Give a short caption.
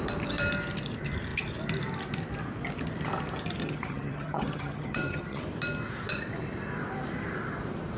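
Metal fork clinking and scraping against a glass mixing bowl in quick irregular strokes while beating ghee with baking soda until fluffy.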